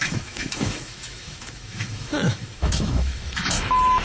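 Studio microphones not live: the presenters' voices come through only faintly off-mic, with a short "huh". Two sharp clicks come in the last second or so, with a low rumble under them.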